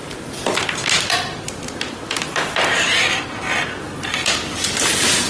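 Cable plugs and connectors clicking and knocking against the metal housing of a fiber laser marker's control box as cables are handled and plugged in: a scattering of short, irregular clicks, the sharpest about a second in.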